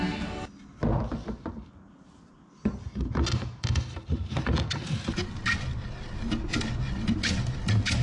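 One sharp wooden knock about a second in, as bent laminated wooden canoe stem pieces are handled on a workbench. From about three seconds in come repeated short rubbing, scraping strokes of a hand-held block shaping the curved laminated wood, roughly two or three a second.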